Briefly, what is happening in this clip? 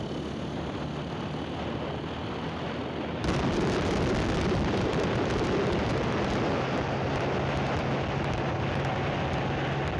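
Wind rushing over the microphone on a moving motorcycle, with the engine's steady low hum underneath.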